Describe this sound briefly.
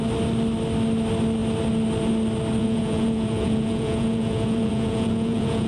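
Twin electric motors and propellers of an RC airplane humming steadily, heard close up from a camera mounted on the plane, with air rushing past the microphone.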